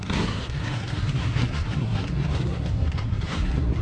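Rain pattering steadily, with a steady low rumble underneath.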